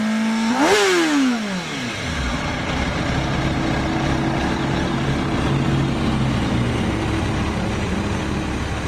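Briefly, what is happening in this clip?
The stock inline-four engine of a 2006 Kawasaki ZX-6R 636, warmed up, being revved.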